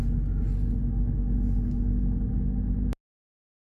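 Steady engine and road rumble inside a slowly moving car, with a steady low hum. It cuts off abruptly to silence about three seconds in.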